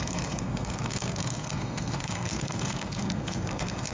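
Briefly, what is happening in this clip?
Injection-moulded plastic model-kit sprues being handled and shifted against each other.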